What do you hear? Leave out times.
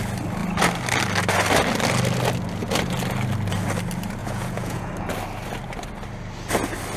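Rubbish being sorted by hand inside a full dumpster: plastic bin bags rustling and crackling, with a handful of sharp knocks and clinks of cans and bottles scattered through.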